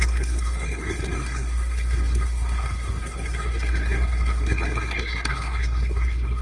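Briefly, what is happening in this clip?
Yeast starter poured from a glass flask in a steady stream into wort in a stainless steel fermenter, with liquid splashing into liquid.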